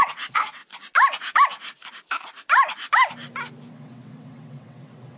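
A small dog barking: quick high-pitched barks, mostly in pairs, about eight in all, stopping about three and a half seconds in, after which only a faint steady hum remains.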